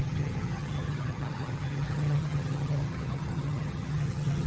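A Chevrolet Tahoe's engine running at low speed as it pulls slowly past with a car in tow: a deep, steady hum that grows louder near the end.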